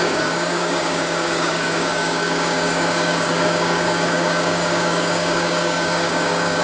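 Countertop blender motor running steadily at an even pitch, puréeing leafy greens and vegetables into a green smoothie.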